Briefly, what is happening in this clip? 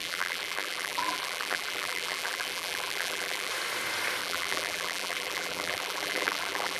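Grated onion frying in hot oil in a kadhai: a steady, even sizzle.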